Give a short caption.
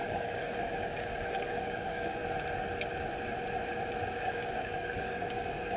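Underwater ambience heard through a camera housing.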